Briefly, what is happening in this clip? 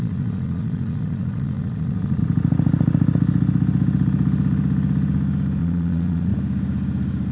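Cruiser motorcycle engine running while riding, heard from the rider's helmet.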